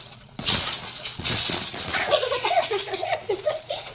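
A child giggling in a quick run of short, repeated bursts, starting about two seconds in, after a couple of brief rustling thumps.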